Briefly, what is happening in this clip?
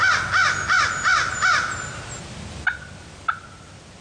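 Wild turkey gobbler gobbling, a long rattling call. Three sharp single clucks and a run of six yelps follow.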